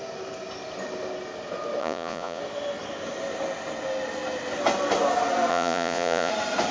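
JR Shikoku 7000 and 7200 series electric train pulling into the station and slowing, its motor whine made up of several tones that slide slowly down in pitch as it brakes. It grows louder as it comes in, with a sharp clank about four and a half seconds in and another near the end.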